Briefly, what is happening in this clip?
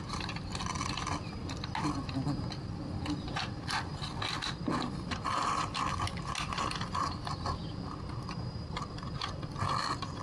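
Irregular clicks and clacks of a plastic toy RC bulldozer being handled and put back together by hand, with a small screwdriver working screws into its body.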